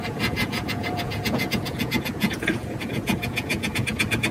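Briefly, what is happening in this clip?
Flat wood chisel paring the corner of a wooden stool leg by hand: a quick, even run of faint scraping strokes as the corner is trimmed into a rounded curve.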